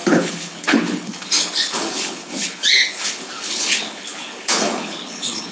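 Clicks and light metal knocks from a wire cage's pull-out feed tray being handled, with one short conure call about halfway through.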